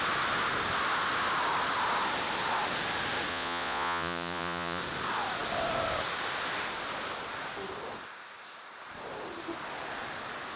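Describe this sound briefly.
Loud, steady rush of airflow over an onboard camera on an aircraft in flight.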